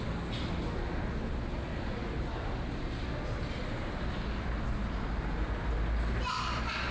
Gongqian Rd., Gongguan Township - In front of the temple
traffic sound, In front of the temple, Small village, Binaural recordings, Sony PCM D100+ Soundman OKM II